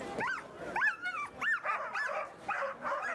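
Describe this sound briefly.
Many harnessed sled dogs barking and yipping together in a dense, overlapping chorus of short rising-and-falling calls.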